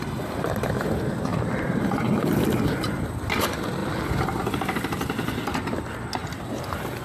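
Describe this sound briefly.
Stunt scooter wheels rolling over concrete.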